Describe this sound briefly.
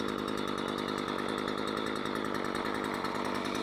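Stihl FS 55 brush cutter's small two-stroke engine being started.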